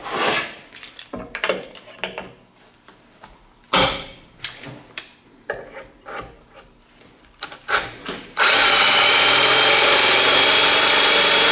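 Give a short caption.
Power drill running at a steady speed with a thin high whine as its bit bores through a welded aluminum drill-guide jig into a wooden post.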